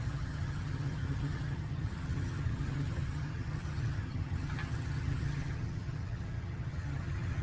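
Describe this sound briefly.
Diesel engines of heavy earthmoving machinery, a wheel loader and a Caterpillar wheeled excavator, running steadily with a low drone that holds level throughout.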